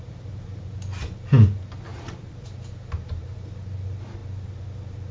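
A few scattered clicks from a computer mouse and keyboard over a steady low hum, with a brief falling 'hm' from a man's voice about one and a half seconds in.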